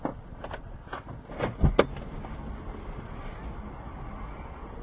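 Several sharp, irregular clicks and knocks in the first two seconds, then only the steady low hum of a stationary car's cabin and the street around it.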